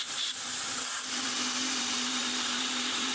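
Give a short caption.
Small CNC milling machine, its spindle driven by a DMM DYN4 AC servo motor, milling aluminum with an end mill.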